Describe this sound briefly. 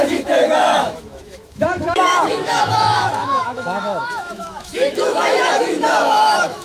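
A crowd of men shouting political slogans together in four loud bursts with short lulls between them.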